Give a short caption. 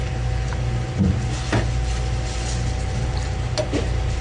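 Scattered knocks and clatter of things being handled.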